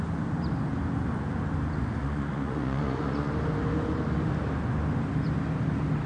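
Dodge Challenger Scat Pack's 6.4-litre Hemi V8 idling steadily through straight pipes with no cats or mufflers, a low, even rumble.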